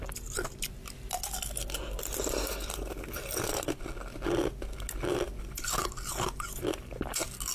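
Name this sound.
ice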